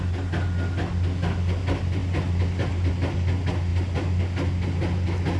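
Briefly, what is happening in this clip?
Concrete pump running during a slab pour.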